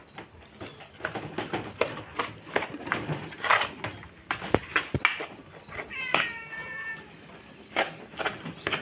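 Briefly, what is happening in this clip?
Cats meowing several times.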